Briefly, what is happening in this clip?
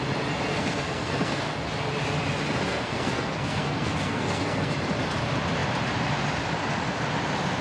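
Freight train of autorack cars rolling past: a steady rumble and clatter of steel wheels on the rails.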